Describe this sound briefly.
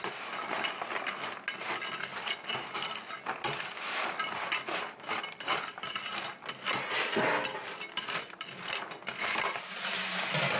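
Metal scoop scraping and clanking against a stainless steel tray as caramel-coated popcorn is stirred and tossed, with the rattle of the popcorn pieces.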